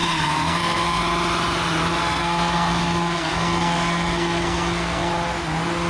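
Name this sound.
motor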